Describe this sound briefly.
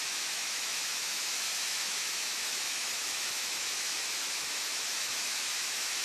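Heavy hail and rain falling hard onto the ground, a dense, steady hiss with no single strikes standing out.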